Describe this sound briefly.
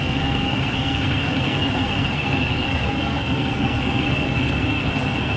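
Steady mechanical hum with a thin, high whine held above it and no change in pitch or level.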